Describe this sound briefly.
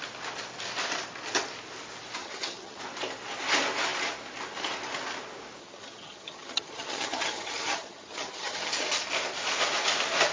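Dry rustling and scratching in irregular bursts, the sound of small animals scrabbling about on plastic and paper.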